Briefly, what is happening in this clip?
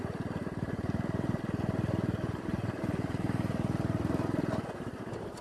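Motor vehicle engine running as it travels along, with road and wind noise.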